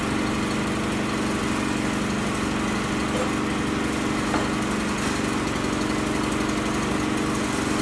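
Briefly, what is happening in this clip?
Norwood LumberPro HD36 band sawmill cutting cedar.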